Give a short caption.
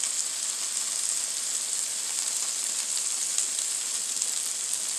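Chicken birria tacos frying on a flattop griddle: a steady sizzle with light crackling as the tortillas crisp.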